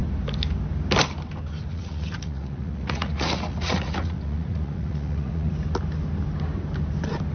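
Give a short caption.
A steady low rumbling hum, with a few sharp clicks and taps as the phone is handled.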